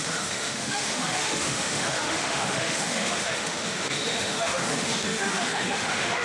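Hanging strands of metallic beads clinking and rattling together in a dense, rain-like crackle as a child pushes through and handles them.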